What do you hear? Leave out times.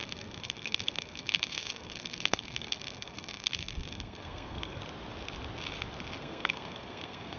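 Wood campfire crackling, with many sharp pops and snaps over a steady hiss.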